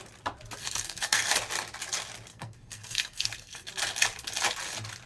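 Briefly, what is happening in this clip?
Foil wrappers of Panini Optic football card packs crinkling and rustling as the packs are handled and shuffled, with irregular small clicks.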